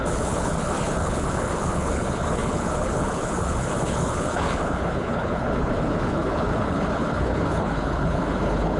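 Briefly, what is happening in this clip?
Steady running noise of a city bus, heard from inside.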